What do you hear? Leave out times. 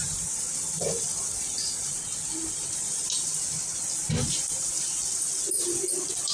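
Brinjal pakoras deep-frying in hot oil in a kadhai: a steady high sizzle, broken by a few knocks.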